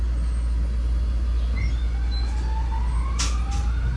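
Inside a Fukui Railway F1000 tram under way: a steady low running rumble, with the traction motors' whine rising steadily in pitch from about halfway through as the tram picks up speed. There is one short sharp click about three seconds in.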